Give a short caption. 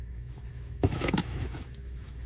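Packaged children's activity books, game boxes and sticker packs handled on a store shelf: irregular crinkling of plastic packaging, scraping and tapping of cardboard as items are pulled out of and pushed back into their display boxes, over a steady low hum.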